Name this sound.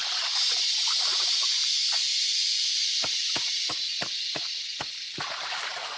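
water splashing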